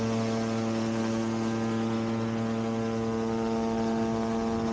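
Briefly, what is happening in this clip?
Rotax engine and pusher propeller of a Dominator gyroplane running hard and steady.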